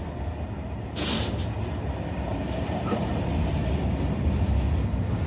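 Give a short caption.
Freight train of tank-container flat wagons rolling past close by: a steady, loud rumble of wheels on the rails with clickety-clack, and a few brief high-pitched bursts of noise.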